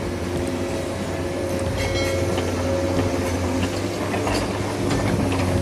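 Steady mechanical hum of running machinery, several held tones that shift in pitch a little about halfway through, with a few light clicks.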